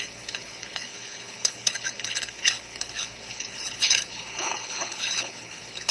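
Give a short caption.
Light metal clinks and rattles of a collapsible wire frying basket and metal tongs against a plate, in scattered irregular taps with a few short clusters.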